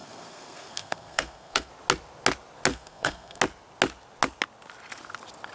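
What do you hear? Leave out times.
A knife blade chopping into a dry stick of wood resting on a log.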